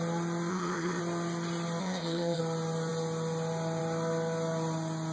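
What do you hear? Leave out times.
Four-wheel-drive vehicle's engine running at steady revs while driving through river water, heard from inside the cab.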